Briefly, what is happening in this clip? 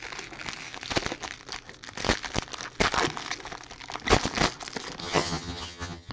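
Foil card-pack wrappers crinkling and tearing as jumbo packs of baseball cards are ripped open and the cards pulled out.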